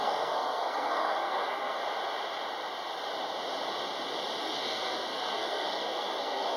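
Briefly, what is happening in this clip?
Sea surf breaking and washing up a pebble beach: a steady rush that swells and eases with each wave.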